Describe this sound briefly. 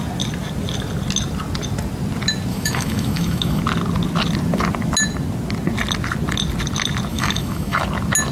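A toy poodle eating dry kibble from a bowl, chewing with irregular crisp crunches and clicks, a couple of them louder.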